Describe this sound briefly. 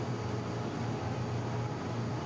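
A running corn-puff ring roasting line, with its rotary drum roaster and conveyors, gives a steady machine noise with a faint hum held underneath.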